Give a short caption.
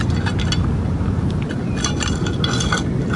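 A small metal food tin clinking and scraping on gravel as a raccoon dog eats from it, its snout knocking the tin.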